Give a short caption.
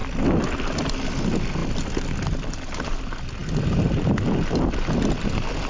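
Wind rushing and buffeting over the microphone of a moving bicycle, with uneven rumbling from the ride.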